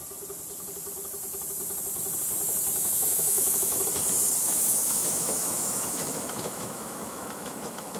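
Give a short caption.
7¼-inch gauge miniature steam train passing.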